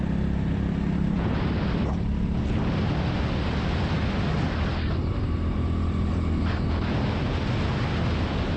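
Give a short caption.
Go-kart engine running hard on track, heard from onboard, its note rising and falling with the throttle under a steady rush of noise.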